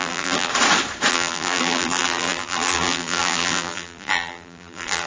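Newspaper rustling and crumpling as crockery is wrapped in it for packing, with light clinks of dishes knocking together. There is one sharper click about four seconds in.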